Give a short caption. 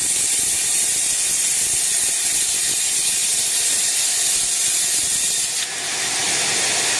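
Band sawmill running, with its blade cutting a long teak log on the carriage.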